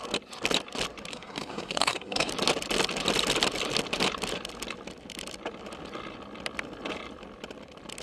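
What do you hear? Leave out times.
Downhill mountain bike ridden fast over a rocky dirt track: tyres crunching over dirt and stones, with continuous rattling and clattering from the bike, coming in louder surges over the rougher sections.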